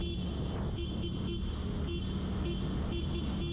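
Two-wheeler riding through a road tunnel: steady engine and road noise, with a short beep repeating about twice a second.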